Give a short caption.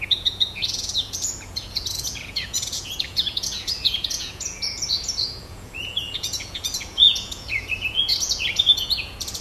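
Eurasian blackcap and garden warbler singing: rich, fast warbling phrases that come one after another without a break. A faint steady low hum runs underneath.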